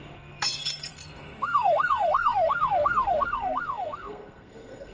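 Emergency vehicle siren in a fast yelp, its pitch sweeping up and down about three times a second for nearly three seconds, then fading out. A brief sharp burst comes just before it.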